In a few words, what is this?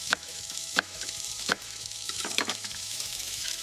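knife chopping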